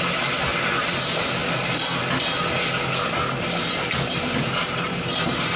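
Wooden spoon stirring melting butter, sugar and molasses in a stainless steel saucepan, over a steady low sizzle, with occasional light knocks of the spoon against the pan.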